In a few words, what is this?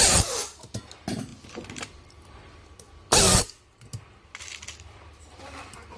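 hiss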